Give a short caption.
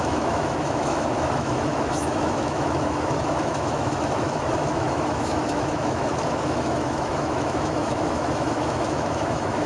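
Steady cabin noise of a Boeing 737-800 in cruise, heard from inside the cabin.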